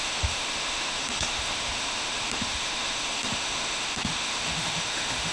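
A computer mouse clicking: about half a dozen short, sharp clicks a second or so apart, two of them in quick succession, over a steady low hiss.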